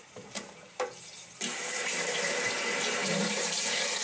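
Two light clicks, then about one and a half seconds in water starts running steadily into the toilet cistern through the newly fitted Fluidmaster fill valve as the service valve on the supply is opened.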